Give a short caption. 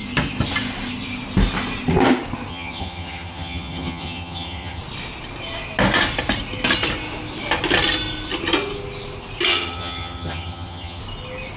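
Metal parts of a stainless steel stovetop coffee percolator (pot, basket and stem) being handled and set down: scattered clinks and clanks of metal on metal, a dozen or so separate knocks with pauses between.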